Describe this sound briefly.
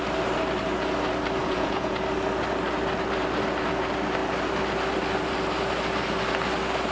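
Volumetric concrete mixer running steadily with a whine as it mixes and discharges concrete down its chute.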